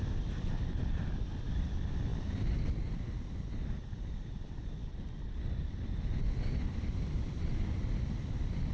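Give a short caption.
Rushing airflow buffeting the onboard camera's microphone on an RC glider in flight: a steady, rumbling wind noise. A faint whine drifts up and down in pitch above it.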